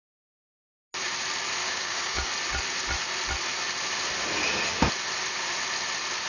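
Loud steady rushing noise that starts abruptly a little over half a second in and cuts off right at the end, with four soft low thumps a second or two after it starts and a sharp click about four and a half seconds in.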